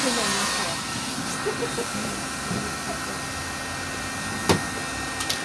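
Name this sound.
spray paint can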